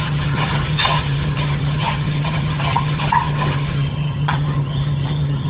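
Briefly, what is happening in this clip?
Whiteboard eraser wiping ink off a whiteboard.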